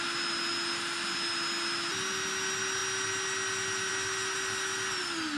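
DeWalt cordless drill running, spinning a brass cartridge case in a shell holder against a polishing cloth to wipe off Nev-R-Dull. A steady motor whine that steps up a little in pitch about two seconds in and winds down near the end.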